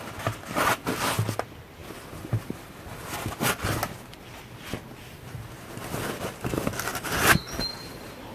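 Plastic poly mailer bag and padded kraft envelope rustling and crinkling in several short bursts as the envelope is slid into the mailer, the loudest near the end.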